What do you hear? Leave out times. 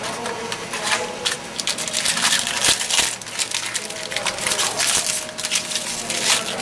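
Crinkling and tearing of a foil trading-card pack wrapper being ripped open by hand.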